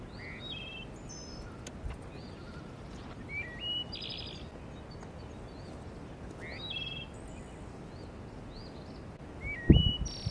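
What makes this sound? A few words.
bird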